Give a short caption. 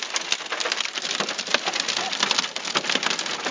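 Hail and heavy rain pelting down, a dense run of sharp irregular clicks over a rush of rain.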